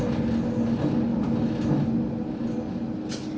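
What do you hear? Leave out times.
Diesel railcar running, with its wheels rumbling on the track and a steady engine hum, slowing into a station and coming to a stop.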